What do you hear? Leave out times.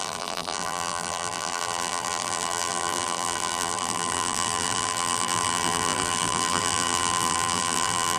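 Volcon Grunt electric motorcycle under way at low speed: a steady electric-motor and drivetrain whine over tyre and wind noise.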